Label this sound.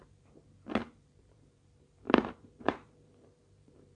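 chalk chewing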